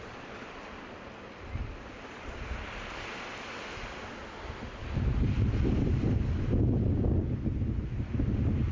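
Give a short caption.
Wind buffeting the microphone in gusts, a heavy rumble that drops out briefly several times, over the hiss of choppy sea and surf.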